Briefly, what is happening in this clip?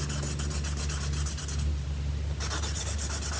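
Felt-tip marker scribbling on paper, colouring in an area in quick back-and-forth strokes, with short pauses between stretches of scribbling.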